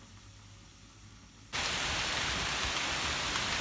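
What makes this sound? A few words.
frying food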